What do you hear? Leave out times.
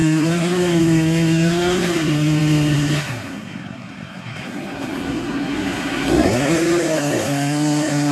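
Large two-stroke chainsaw cutting through a thick slash pine trunk, its engine pitch wavering under load.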